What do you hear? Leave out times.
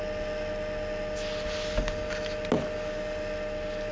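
A small egg incubator running with a steady electrical hum. A few light clicks come through it.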